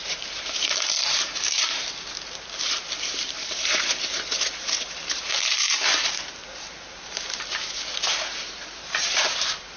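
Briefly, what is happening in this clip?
A nylon utility pouch being handled and unzipped: fabric rustling and crinkling and zipper rasps, in irregular bursts with several louder strokes.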